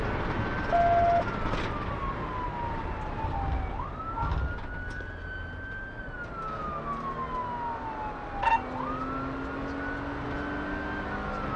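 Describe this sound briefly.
Police car siren on wail.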